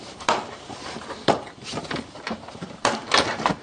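A hard plastic storage crate being handled: a few sharp plastic knocks and clicks, about three loud ones with smaller taps between, as the crate is set down and its lid latches are snapped open.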